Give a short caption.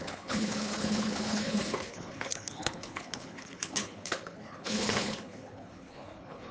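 Industrial sewing machine stitching through a thick shaggy fabric rug.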